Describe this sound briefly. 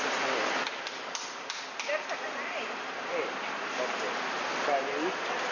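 Indistinct voices of several people talking in the background over a steady noisy hiss.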